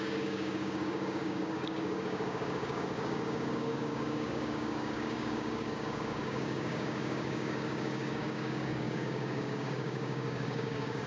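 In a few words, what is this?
motorcycle engine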